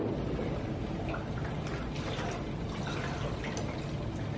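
The last syllable of a man's spoken phrase, then steady low room noise with a few faint light knocks.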